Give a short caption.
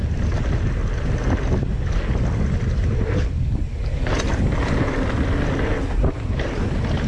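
Wind buffeting the microphone and mountain-bike tyres rolling over a dirt and gravel trail.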